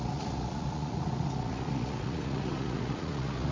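A steady, even hum like a running motor, with background noise from outdoors.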